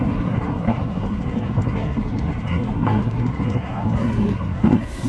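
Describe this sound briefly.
Haruka airport express train running, heard from inside the carriage: a steady rumble of the wheels on the rails with scattered clicks and knocks.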